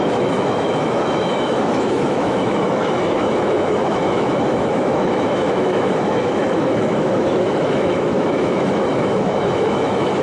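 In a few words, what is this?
freight train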